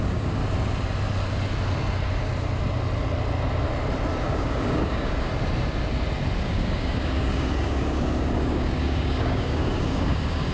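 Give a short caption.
Honda CB 250F Twister's single-cylinder engine running steadily under way, its pitch rising and falling a few times with the throttle, over a steady rush of wind noise.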